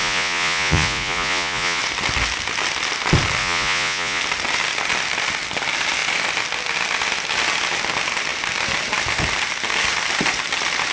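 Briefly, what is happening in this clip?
Fireworks going off all around: a dense, unbroken crackle of many firecrackers, with several deeper booms of aerial shells.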